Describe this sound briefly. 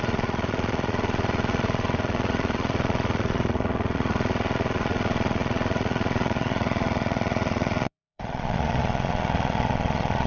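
The small engine of a homemade minitractor running steadily.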